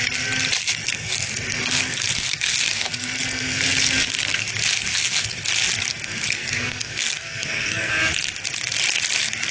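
Polaris snowmobile engine running at trail speed, its pitch climbing in short rises several times as the throttle is worked, over a steady rush of wind and snow spray with scattered sharp ticks.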